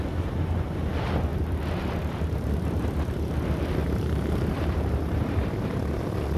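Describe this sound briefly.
A large engine running steadily, a loud low rumble, with rushing wind-like noise over it.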